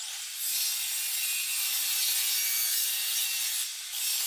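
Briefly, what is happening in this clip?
Table saw cutting through a wooden board.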